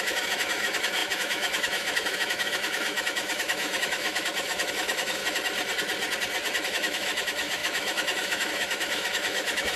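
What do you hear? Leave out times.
Electric pottery wheel's motor running at a steady speed, a steady whine with several fixed tones.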